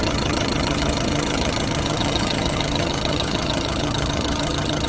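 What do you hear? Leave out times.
Volkswagen 1.6 TDI (CAYC) four-cylinder common-rail diesel engine idling steadily with an even diesel clatter.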